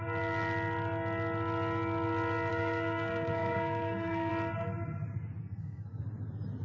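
Locomotive horn blowing one long, steady multi-tone blast that cuts off about four and a half seconds in, over a low engine rumble. After the horn stops, the rumble of nearby motorcycle and rickshaw engines carries on.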